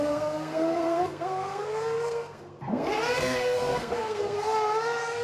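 Two cross-kart buggies accelerating through a corner one after the other, their engines revving high. The first engine climbs in pitch and fades a little before halfway, and the second sweeps up about two and a half seconds in and holds a high, steady note.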